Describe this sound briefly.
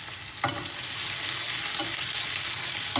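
Chopped onion, garlic and celery sizzling in olive oil in a frying pan while being stirred with a wooden spatula, with a few light knocks against the pan.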